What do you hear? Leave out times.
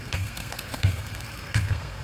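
Steady chopping.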